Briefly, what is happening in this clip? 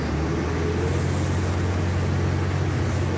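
Cabin sound of a 2012 New Flyer Xcelsior XN40 city bus under way, its Cummins Westport ISL G natural-gas engine pulling.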